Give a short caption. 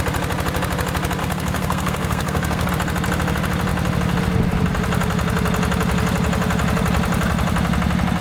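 Single-cylinder diesel engine of a walking tractor with a rotary tiller, running steadily under load with a rapid, even pulse of firing strokes.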